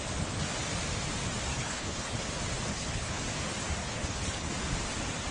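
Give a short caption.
Muddy river in flood, running over its banks as a fast torrent: a steady rush of water with no let-up.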